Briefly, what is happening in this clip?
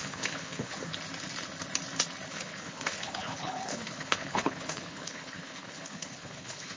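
Slices of Spam sizzling and crackling in hot oil in a frying pan.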